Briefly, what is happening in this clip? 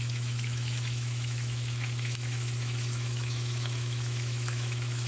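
Whole fish and fish pieces frying in a long pan of hot oil, put back in to heat through before serving: a steady sizzle with many small crackles. A steady low hum runs underneath throughout.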